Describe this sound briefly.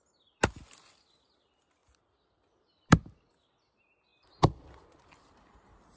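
A Tuatahi axe chopping into a log.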